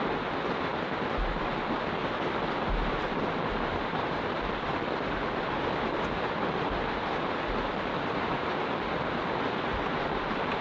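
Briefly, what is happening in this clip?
Steady rain falling on the yurt roof, an even hiss with no breaks.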